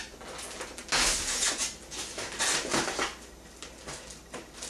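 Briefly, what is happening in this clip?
Styrofoam packing block being handled and pried at, squeaking and creaking, with irregular scrapes, rubs and sharp clicks.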